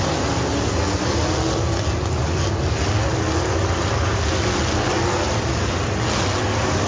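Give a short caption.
Demolition derby cars' engines running hard over a steady low rumble. Several engines rev up and down at once, their pitches rising and falling over one another.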